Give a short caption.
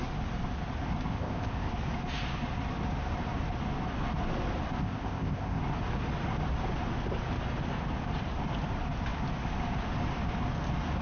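Gas burner under a round barbecue grill running with a steady low roar.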